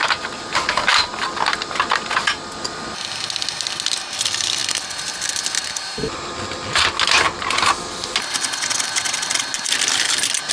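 Clicks, taps and light rattles of a plastic amplifier front panel and its circuit board being handled and fitted back together, with a dense run of fast small clicks near the end as a control knob is pushed onto its potentiometer shaft.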